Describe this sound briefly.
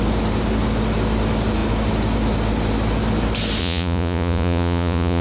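Automatic powder coating booth running while its spray guns put out powder: a steady drone and hum of moving air.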